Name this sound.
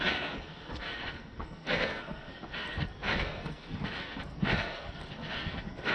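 breathing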